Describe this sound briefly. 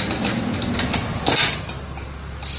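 Metal hand tools clinking and clicking as a wrench and socket are worked on the mounting bolts of a front-mount intercooler, in irregular sharp clinks throughout.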